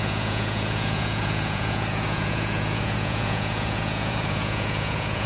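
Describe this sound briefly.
Diesel farm tractor engine running steadily as it hauls a heavily loaded sugarcane trolley, with a strong, even low hum.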